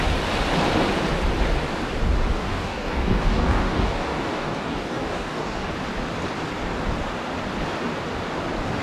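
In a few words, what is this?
ocean waves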